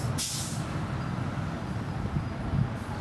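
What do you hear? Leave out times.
Street traffic.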